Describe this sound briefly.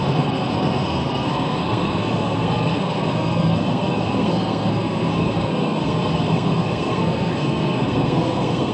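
Car driving at speed on a multi-lane road, heard from inside the cabin: steady tyre and road noise with a low engine hum.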